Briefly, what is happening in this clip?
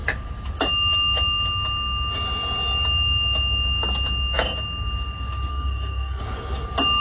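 Bell strike of a Warmink Friese tail wall clock.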